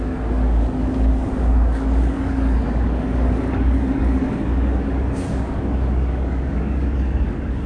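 City street traffic: motor vehicles running and passing on the road, a steady low rumble with an engine hum in the first half and a brief hiss about five and a half seconds in.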